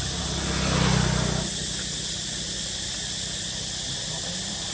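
A motor vehicle passing on the road, swelling to a peak about a second in and fading out by two seconds, over a steady high drone of insects.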